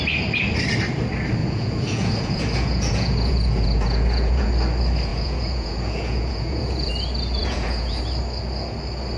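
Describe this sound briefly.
Squirrel alarm-calling at a cat.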